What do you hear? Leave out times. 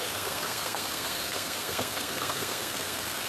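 Light rain falling on a river: a faint, steady hiss with scattered small ticks of drops.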